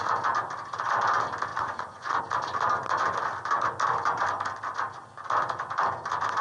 Utena, Lithuania, rain on a wire
rain on a single wire captured with contact microphones